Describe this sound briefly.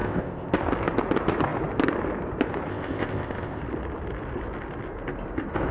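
Aerial fireworks display: shells bursting in quick succession, many sharp bangs over a continuous rumble.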